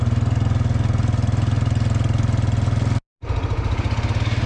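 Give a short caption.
ATV engine running steadily as it is driven slowly over a dirt pasture lane.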